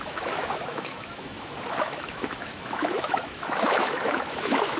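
Pond water sloshing and swishing around a wader's legs as a person walks through thigh-deep water in neoprene waders, in uneven surges with each stride, loudest near the end.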